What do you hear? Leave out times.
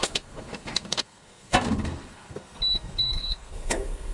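A metal spatula scraping and crumbling a pressed makeup powder cake in a compact: rapid scratchy strokes with small clicks and taps.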